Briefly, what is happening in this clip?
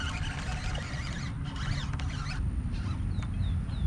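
Wind rumbling on the microphone under a steady scratchy rustle.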